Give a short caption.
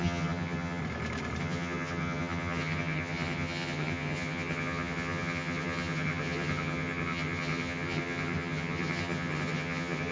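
Ford 6600 tractor's three-cylinder diesel engine running steadily under load while it drives a Famaq S-L 1.80 rotary cutter through dry corn stubble.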